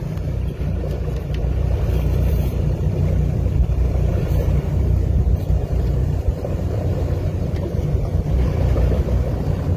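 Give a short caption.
Twin Mercury Verado 600 V12 outboard engines on a rigid inflatable boat running steadily at low speed, a constant low rumble.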